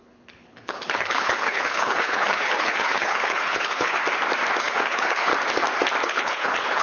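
Audience applauding: many hands clapping, starting sharply about half a second in, holding steady, and dying away near the end.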